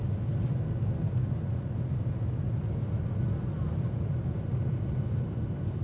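Boeing 737 airliner on its takeoff roll, heard from inside the cabin: jet engines at takeoff power and wheels rumbling on the runway, a loud, steady deep rumble.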